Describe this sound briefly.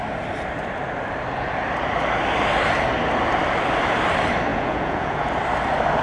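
Wind rushing over an action camera's microphone, with tyre and road noise, while riding a bicycle along a sidewalk; the rushing swells and eases in waves.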